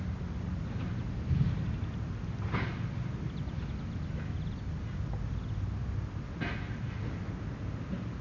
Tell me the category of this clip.
Soundscapes > Urban